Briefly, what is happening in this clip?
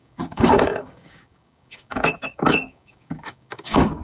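Short kitchen sounds cut one after another.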